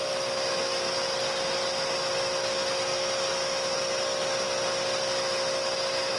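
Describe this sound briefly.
A steady, mid-pitched electrical hum over a hiss.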